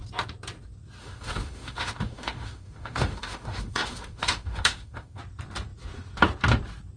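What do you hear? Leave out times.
Hands handling a white plastic vent-fan housing and its wiring close up: irregular clicks, knocks and rubbing of hard plastic, with the rustle of wires.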